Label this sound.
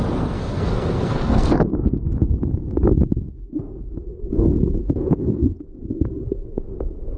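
ocean waves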